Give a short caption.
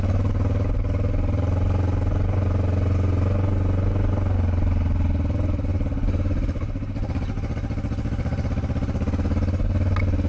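Motorcycle engine running steadily at low speed along a dirt trail, with a few faint clicks along the way.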